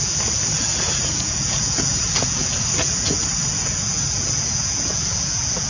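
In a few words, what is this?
insects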